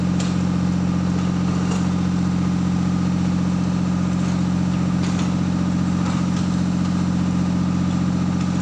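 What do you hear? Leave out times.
Diesel engine of heavy construction machinery idling steadily at one constant speed, with a few faint metallic clinks now and then.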